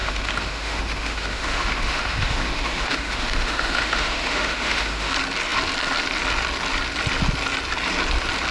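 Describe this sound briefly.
Mountain bike rolling along a dirt road: a steady hiss of tyres on loose gravel, with scattered knocks and rattles from bumps.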